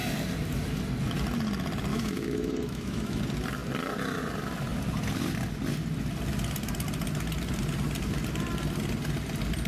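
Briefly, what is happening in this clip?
A large pack of motorcycles running together and pulling away at low speed, with individual engines revving up and down over the steady rumble of the rest.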